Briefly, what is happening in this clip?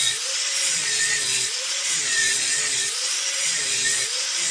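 Angle grinder with a cut-off disc cutting through the steel casing of an oil filter.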